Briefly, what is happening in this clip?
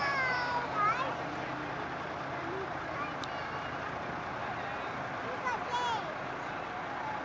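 Vintage lorries' diesel engines running slowly, a steady low hum under open-air background noise, with a few snatches of nearby voices.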